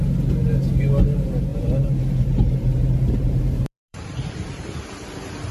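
Steady low rumble of a car heard from inside the cabin while driving, with faint voices. It cuts off about three and a half seconds in, giving way to quieter outdoor noise.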